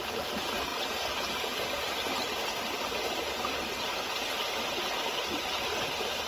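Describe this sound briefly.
Small woodland stream running steadily over stones and a low rock cascade.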